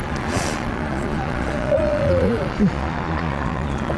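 Steady outdoor background noise, with a short hiss about half a second in and a brief off-microphone voice falling in pitch about two seconds in.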